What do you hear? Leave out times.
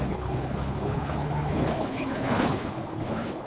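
Interior sound of a Wright Solar single-deck bus pulling away from a stop: the diesel engine drones under load while a rising whine climbs as the bus gathers speed.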